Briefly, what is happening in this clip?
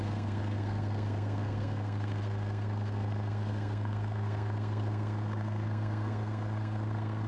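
Scania heavy truck's diesel engine running at a steady cruise alongside, with tyre and wind noise.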